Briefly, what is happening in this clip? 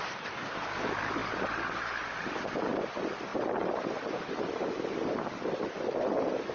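Wind buffeting the camera's microphone in uneven gusts.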